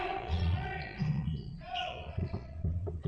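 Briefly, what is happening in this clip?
A basketball being dribbled on a hardwood gym floor.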